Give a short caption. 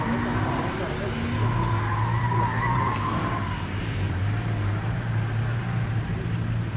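A competition car's engine being driven hard around a tarmac circuit, heard from trackside as a steady low drone that carries on throughout. People talk over it at times.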